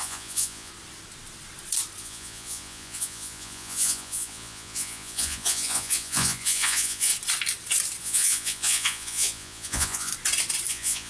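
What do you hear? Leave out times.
Folded origami paper being handled and pressed together by hand.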